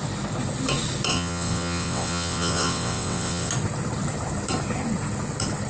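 Metal spoon clinking against a glass measuring cup and a plate while scooping out thick béchamel sauce: about seven sharp clinks at irregular intervals, the loudest near the middle, over a steady low hum.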